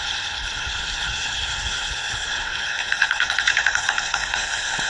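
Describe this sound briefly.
Bat detector giving a steady hiss.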